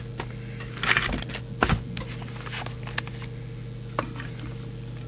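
Steady low electrical hum on the repair bench, with a few short clicks and knocks from handling the CB radio, the loudest about one and a half seconds in.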